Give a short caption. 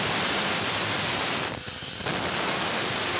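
Electric angle grinder with a cutting disc spinning up with a steady high whine and cutting a copper rod in several grinding passes.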